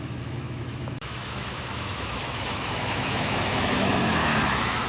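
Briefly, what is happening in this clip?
City street traffic on wet pavement.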